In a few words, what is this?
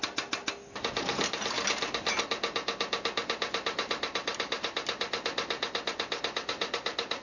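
hydraulic breaker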